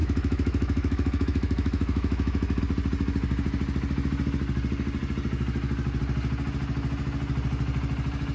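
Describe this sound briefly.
Honda CBR125R's single-cylinder four-stroke engine idling steadily through a full Scorpion aftermarket exhaust.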